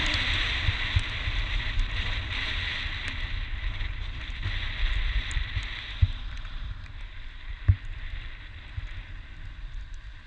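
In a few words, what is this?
skis on snow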